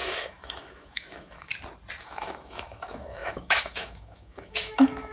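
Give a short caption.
Close-miked mouth sounds of eating by hand: irregular soft chewing and wet lip-smacking clicks of two people chewing millet dhido and chicken curry.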